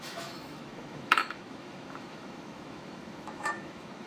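Two light clinks of a glass bowl and spatula, a sharp one about a second in and a softer one near the end, as cream cheese is scraped out into a stand mixer's steel bowl.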